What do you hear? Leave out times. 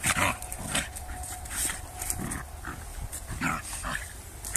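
A Jagdterrier puppy and a shepherd dog play-fighting.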